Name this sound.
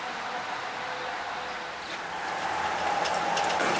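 ambient noise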